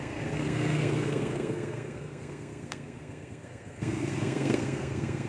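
A motorcycle engine running close by at a steady pitch, swelling slightly about half a second in and jumping suddenly louder about three and a half seconds in. One sharp click about two and a half seconds in.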